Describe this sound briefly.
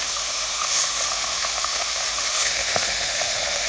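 Duck frying in a metal pot over a wood fire, a steady sizzle throughout.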